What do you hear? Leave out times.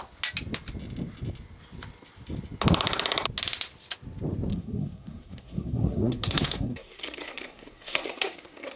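Cordless impact driver rattling in several short bursts as screws are driven into the garage door weatherstrip and hardware.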